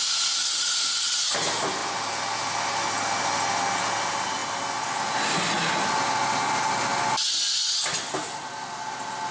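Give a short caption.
Topper TMV-400 CNC drilling and tapping center running: a steady machine whine made of several held tones.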